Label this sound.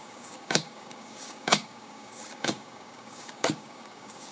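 trading cards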